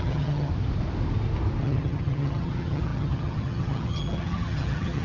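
Steady rumble of street traffic with an even background hubbub. A short, faint high tone sounds about four seconds in and again near the end.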